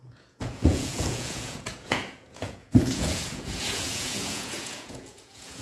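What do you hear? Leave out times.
Cardboard cartons being handled: a brown inner box scraping and sliding against the outer box as it is lifted out.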